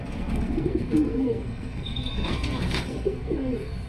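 Domestic pigeons cooing, with a few low, wavering coos about a second in and again after about three seconds.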